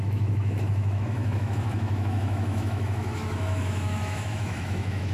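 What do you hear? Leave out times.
Diesel engine of a GE HGMU-30 diesel-electric locomotive working under throttle as it pulls a passenger train away and passes close by, a loud, steady deep drone.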